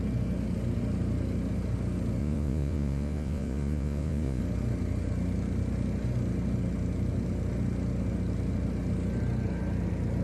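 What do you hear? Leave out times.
A small boat's motor running steadily, a low, even drone that holds its pitch throughout.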